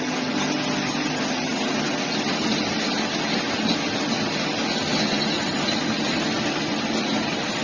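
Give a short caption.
Stainless-steel vertical colloid mill running steadily, its electric motor and rotor-stator wet-grinding soaked soybeans, with a steady hum.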